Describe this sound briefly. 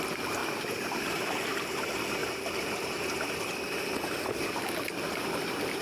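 Steady rush of muddy runoff water flowing across the ground and around a car's tyre.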